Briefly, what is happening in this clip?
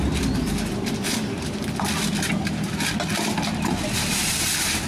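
Aluminium foil crinkling and rustling as it is cut from the roll with scissors and smoothed flat by hand.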